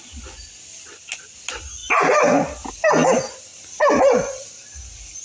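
A dog barks three times, about a second apart, the loudest sounds here. Two sharp clicks come just before the first bark.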